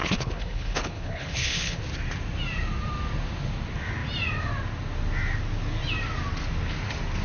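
Cat meowing: about six short meows, each falling in pitch, from about two seconds in. A couple of sharp knocks and a brief rustle come first.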